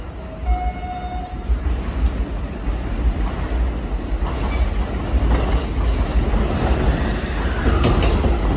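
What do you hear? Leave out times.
Hanshin electric train pulling out of a station.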